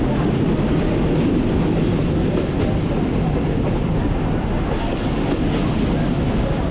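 Passenger train running on the track, heard from inside the carriage at an open window: a steady loud rumble of the wheels on the rails.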